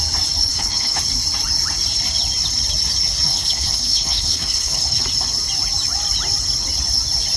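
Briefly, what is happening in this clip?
Steady, high-pitched chorus of insects.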